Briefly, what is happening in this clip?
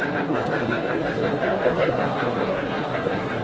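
Large-scale model train, a tank locomotive hauling loaded coal wagons, running past on the layout's track.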